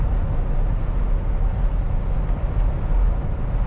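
Kenworth T680 semi truck heard from inside the cab while cruising on the highway: a steady low rumble of engine and road noise.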